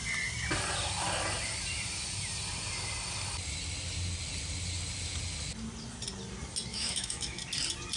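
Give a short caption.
Tap water running and splashing through pearl barley in a fine-mesh metal sieve as the barley is rinsed.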